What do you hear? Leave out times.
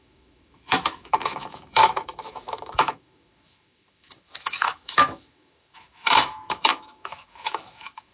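Hard plastic toy pieces clicking, knocking and rattling as they are handled and put into a plastic carry case.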